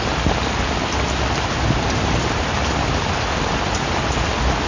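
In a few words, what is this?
rain-like noise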